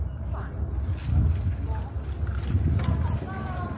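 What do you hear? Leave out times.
Indistinct voices of people talking in the background, over an uneven low rumbling noise.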